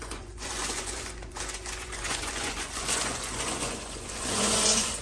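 Plastic bag of frozen peas crinkling and rustling as it is handled, louder about four and a half seconds in, with small rattling clatter.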